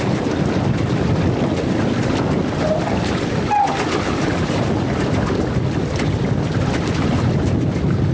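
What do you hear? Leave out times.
Steady rush of wind buffeting the microphone, mixed with water washing past the hull of a small boat under way.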